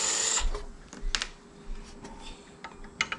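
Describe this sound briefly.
A DeWalt cordless screwdriver backs screws out of the metal housing of an LED beam moving-head light.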